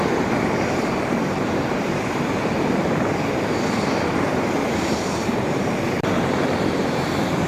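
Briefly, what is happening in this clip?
Steady rush and whine of military turbine engines and rotors from Marine MV-22 Osprey tiltrotors and UH-1Y and AH-1Z helicopters.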